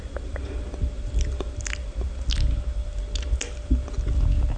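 Close-miked ASMR mouth sounds: a scattered run of short, wet clicks and smacks at irregular intervals.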